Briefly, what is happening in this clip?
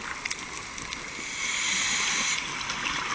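Scuba breathing heard through an underwater camera housing.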